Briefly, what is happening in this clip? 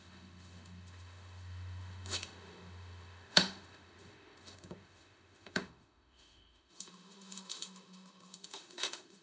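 Scattered sharp clicks and taps as 18650 lithium-ion cells are handled and pressed together on a cutting mat.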